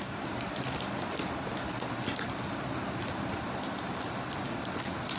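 KitKat wrapper being torn open and crinkled by hand: scattered sharp crackles over a steady background hiss, the loudest right at the start.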